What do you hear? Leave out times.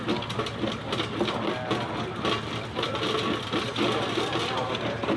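A fast, steady mechanical clatter from running machinery, with people talking.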